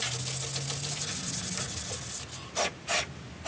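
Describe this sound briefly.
Hand sanding of body filler on a classic Mini's rear panel with 320-grit paper on a sanding block.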